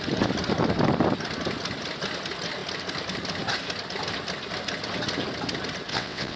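Vintage engine running steadily with a fast, rhythmic mechanical clatter of repeated clicks.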